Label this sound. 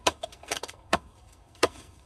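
wood striking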